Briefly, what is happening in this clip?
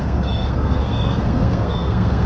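Steady low drone of a motorboat engine running out on the lake, with short high chirps scattered over it.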